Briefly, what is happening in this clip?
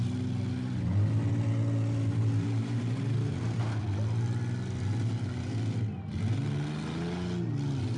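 Demolition-derby minivan engines revving hard, their pitch rising and falling again and again as the vans accelerate, back up and ram one another.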